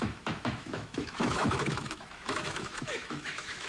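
Film soundtrack: a run of irregular thumps and knocks, footsteps clumping up wooden stairs, with short grunting voice sounds between them.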